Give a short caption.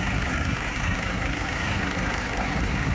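Crane truck's engine idling steadily, low-pitched with a steady hum.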